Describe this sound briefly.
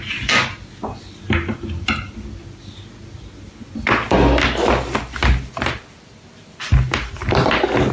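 Scattered knocks, clicks and clunks of workshop handling: cut lengths of threaded steel rod moved about in a bench vise.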